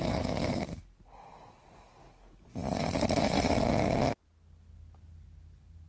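A dog snoring, two long snores about three seconds apart.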